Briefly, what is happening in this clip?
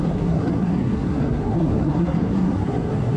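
Jet airliner cabin noise in cruise flight: a steady, low rushing roar of engines and airflow that does not change.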